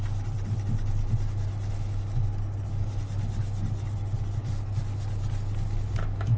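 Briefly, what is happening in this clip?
Steady low background hum.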